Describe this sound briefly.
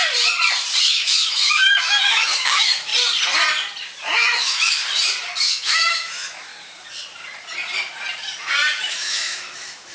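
Sulphur-crested cockatoos giving harsh, screeching squawks, many calls overlapping, with a few short rising calls.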